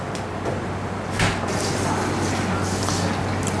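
Steady background hiss and low hum in a restaurant kitchen, with a single knock on a cutting board about one and a half seconds in, while a sliced grilled steak is handled. A voice exclaims right at the end.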